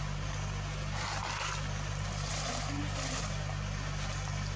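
A steady low mechanical hum, with a few short rustling noises about a second in and again around three seconds in.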